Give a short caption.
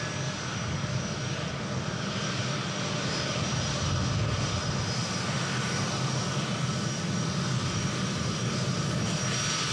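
The four Pratt & Whitney F117 turbofans of a Boeing C-17 Globemaster III at taxi power: a steady jet whine with several high tones over a low rumble.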